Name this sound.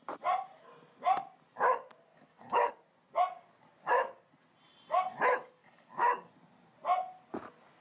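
dog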